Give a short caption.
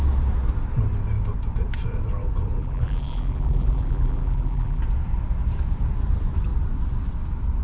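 Car cabin noise: the engine and tyre rumble of a car.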